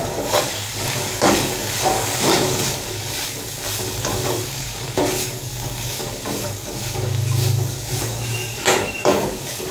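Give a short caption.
A metal spatula stirs and scrapes bitter gourd and potato pieces around an aluminium kadhai, with a light sizzle of frying and several sharp clinks of the spatula against the pan.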